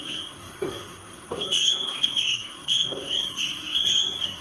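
Marker squeaking on a whiteboard while words are being written: a quick, uneven series of short, high squeaks.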